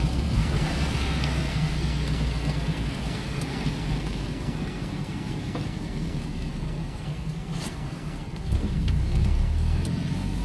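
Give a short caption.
Mazda MX-5 Miata 1.8's four-cylinder engine and its tyres on a wet road, heard from inside the cabin while driving: a steady low drone.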